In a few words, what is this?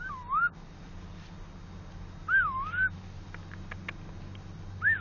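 cockatoo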